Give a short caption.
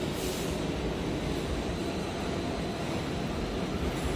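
New York City subway M train accelerating out of the station past the platform.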